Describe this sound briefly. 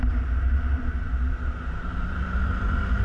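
Yamaha Xenter 150cc scooter's single-cylinder four-stroke engine running at riding speed under heavy wind rush on the helmet-mounted camera's microphone.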